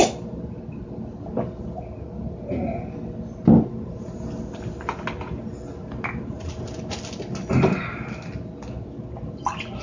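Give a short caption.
Someone drinking from a bottle of water: scattered small clicks and handling sounds from the bottle.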